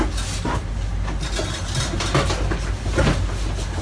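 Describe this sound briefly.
Scattered knocks, clicks and rustles of belongings being handled while packing.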